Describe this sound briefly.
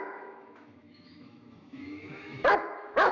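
A Rottweiler barking.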